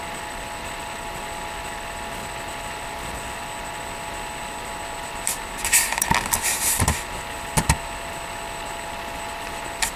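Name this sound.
clicks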